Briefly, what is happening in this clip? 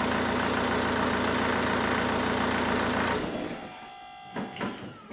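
Ford 1.8 TDCi (KKDA) diesel engine catching almost at once and idling steadily, started to test freshly fitted glow plugs.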